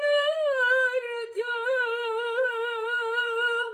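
A woman's voice singing unaccompanied, holding one long wordless note that wavers with vibrato, with a short slide down in pitch about one and a half seconds in; the note stops near the end.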